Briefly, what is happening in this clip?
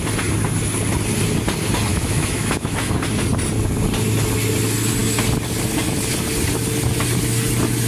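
ZCU-20 diesel-electric locomotive running steadily under power as the train pulls away, with wheels knocking over the rail joints.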